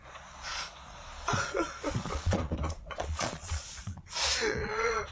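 A man crying hard: gasping, snorting sobs, then from about halfway long, wavering wails.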